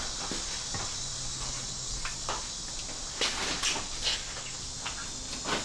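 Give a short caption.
Garage room tone: a steady high hiss with a few light clicks and knocks.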